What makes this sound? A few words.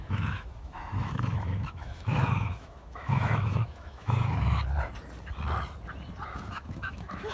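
dog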